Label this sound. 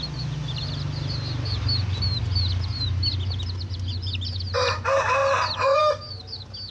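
chicks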